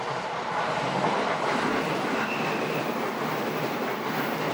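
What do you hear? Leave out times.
Electric train on the JR Sobu Line passing through a curve.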